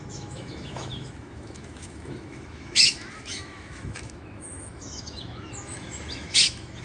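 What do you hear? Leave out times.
Small birds chirping in the trees.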